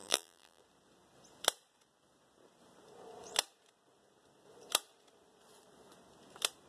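Manual staple gun firing staples through a tarp into a wooden roof beam: five sharp snaps, one every second or two.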